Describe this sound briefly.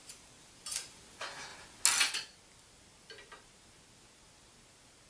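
Light metal clinks and a scrape as a small metal square is set against an aluminum bar.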